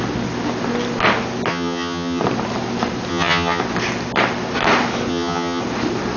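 A cat biting and chewing a small toy figure on a hard floor: sharp clicks and taps, four louder ones spread over a few seconds with softer ones between.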